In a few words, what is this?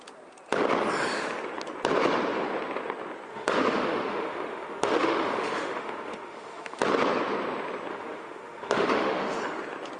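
fireworks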